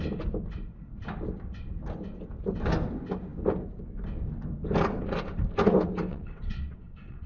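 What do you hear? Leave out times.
Steel load chain clanking and rattling against a shipping container as it is handled for chaining down, mixed with footsteps and knocks on a steel rolling stair.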